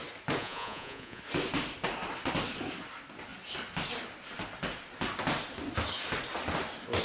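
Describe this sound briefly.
Boxing gloves landing punches in sparring.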